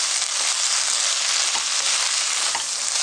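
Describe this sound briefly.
Garlic scapes and their seasoning sauce sizzling steadily in a hot wok while being tossed with two wooden spatulas, with a few light knocks of the spatulas against the pan.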